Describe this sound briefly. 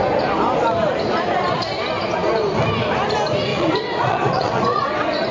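A basketball being dribbled on a hardwood gym floor, with crowd voices and chatter throughout.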